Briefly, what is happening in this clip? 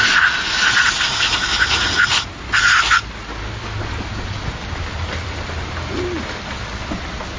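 Aerosol cleaner sprayed onto a scooter's front brake caliper to wash it.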